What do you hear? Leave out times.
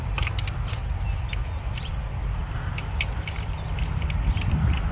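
Outdoor ambience: a low wind rumble on the microphone under a steady high insect trill, with a few short bird chirps scattered through.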